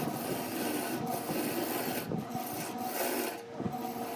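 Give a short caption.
Turning tool cutting into a spinning segmented wood vase on a wood lathe: a steady rasping scrape of the cut, with short breaks.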